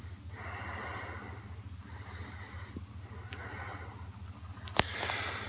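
A person breathing close to the microphone, slow soft breaths a second or so long, over a steady low rumble. A single sharp click about four and a half seconds in.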